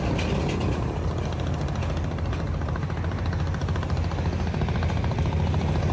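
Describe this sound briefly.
Motorbikes crossing the steel-plate deck of a suspension bridge: the loose ribbed plates clatter and rattle under the wheels over the low run of the engines. Near the two-thirds mark the sound switches to a louder, steady low rumble.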